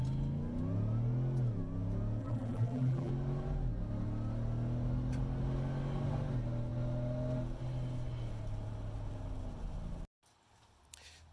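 Callaway-supercharged V8 in a GMC Yukon Denali accelerating hard through its 10-speed automatic, heard from inside the cabin. Its pitch climbs, then drops at upshifts about one and a half and four seconds in, before holding fairly steady at high revs. The engine sound cuts off abruptly near the end.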